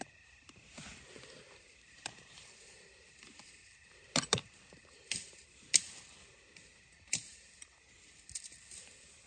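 Scattered metallic clicks and clinks of a steel jaw trap being set by hand in a pit in the ground, its jaws, trigger and chain handled, with the sharpest clicks near the middle.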